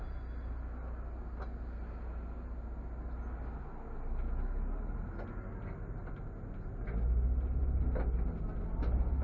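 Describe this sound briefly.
Irisbus Citelis city bus with a natural-gas (CNG) engine, heard from inside: the engine idles while the bus stands at a stop.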